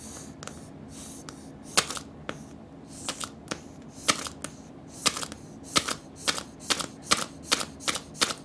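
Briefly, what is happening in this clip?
Squeeze toy frog with a rolled paper party-horn tongue, squeezed again and again: each squeeze gives a short puff of air and paper rustle as the tongue shoots out and curls back.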